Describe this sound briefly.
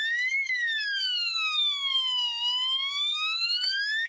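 Motorcycle anti-theft lock's alarm siren sounding: one tone that sweeps up, falls slowly.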